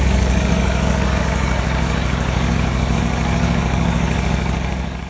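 Aprilia RSV4 Factory 1100's V4 engine idling steadily through an Akrapovič exhaust, fading out near the end.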